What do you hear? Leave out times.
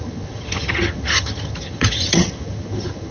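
Oracle cards being handled on a wooden table, slid one by one off the deck and set down: quiet swishes of cardstock with soft taps and clicks at irregular intervals.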